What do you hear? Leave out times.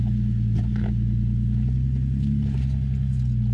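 Toyota 4Runner's 4.0-litre V6 engine running at steady low revs, its pitch shifting slightly now and then.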